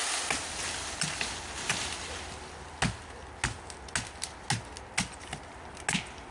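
A Swiss billhook (Gertel) chopping into the trunk of a young birch. There are about ten sharp blows at an uneven pace, the hardest at the start and near the end.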